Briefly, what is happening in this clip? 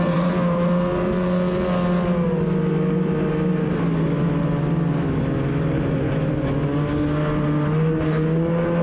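Snowmobile engine running on the move, heard from the rider's seat, its pitch sagging and climbing again several times as the throttle is eased and opened.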